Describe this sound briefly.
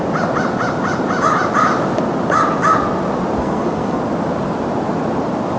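Pileated woodpecker calling.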